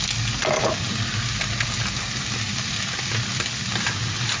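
Chicken pieces sizzling in a non-stick frying pan on a portable gas stove, a steady hiss. Over it come several sharp clicks and knocks, the loudest a clatter under a second in.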